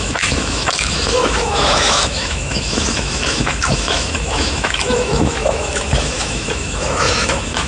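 Close-up mouth sounds of a man chewing a mouthful of rice and devilled chicken: irregular wet smacks and sharp clicks, with a couple of louder clicks a second or so in. Near the end his fingers rake into the rice on the plate.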